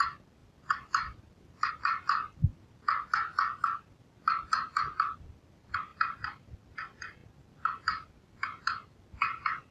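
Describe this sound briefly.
A mallet tapping a carving chisel into hardwood, in quick runs of light, sharp taps broken by short pauses.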